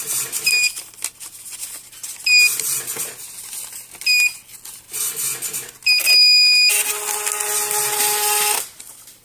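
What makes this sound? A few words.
receipt printer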